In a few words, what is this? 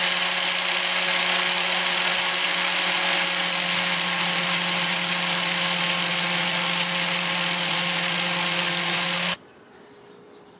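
tungsten grinder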